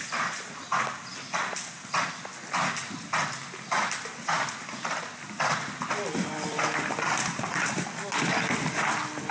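Hooves of a cantering horse on the soft dirt footing of an indoor riding arena, a regular beat a little under twice a second. A voice joins in during the last few seconds.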